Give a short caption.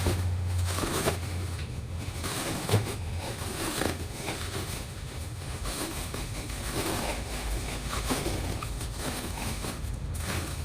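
Plastic cling wrap crinkling and rustling in irregular crackles as hands pull it off a wrapped car-audio part.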